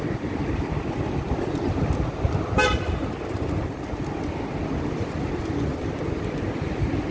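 Steady road traffic noise, with one short car horn toot about two and a half seconds in.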